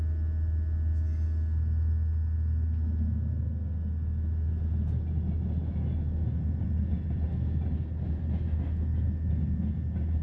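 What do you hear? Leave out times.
Škoda Vagonka EJ575 electric multiple unit running, heard from inside the carriage: a steady low drone with several steady whine tones.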